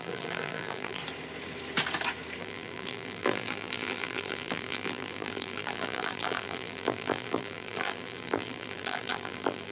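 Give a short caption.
Chicken pieces frying and sizzling in a pan, with frequent sharp pops and clicks and the scrape of a utensil stirring.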